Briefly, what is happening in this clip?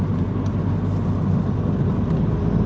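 Steady engine and tyre rumble heard from inside a moving car, with a few brief knocks along the way.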